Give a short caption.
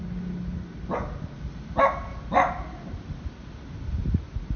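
A dog barking repeatedly: about nine single, sharp barks at irregular spacing.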